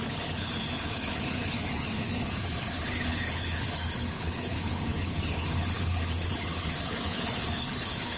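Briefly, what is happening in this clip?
Double-stack container well cars of a Union Pacific intermodal train rolling past close by: a steady, loud rumble and rattle of steel wheels on the rails, with faint thin high tones over it.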